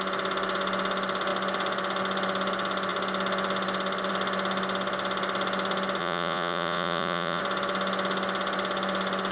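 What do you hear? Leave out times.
Super 8 film projector running with a steady motor hum and whirr.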